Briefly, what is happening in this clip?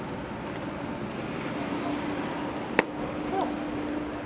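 Outdoor ballfield ambience: a steady background wash with a faint low hum and some distant voices.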